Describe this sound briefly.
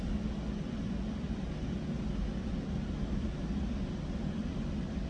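GO Transit locomotive horn sounding the level-crossing pattern, long, long, short, long, as the train approaches a road crossing. It is heard over the steady rumble of the coach running on the rails.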